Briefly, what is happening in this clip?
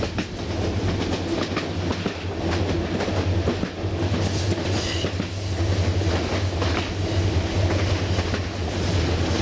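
Diesel-electric locomotive (a General Motors–engined CFR class 65) hauling a passenger train, heard from its side window: a steady low engine drone over the rush and clickety-clack of the wheels.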